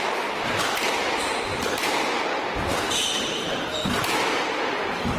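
A squash rally: the ball cracks sharply off racquets and the walls about once a second, with a brief squeak of shoes on the wooden court floor about three seconds in and dull footfalls between shots.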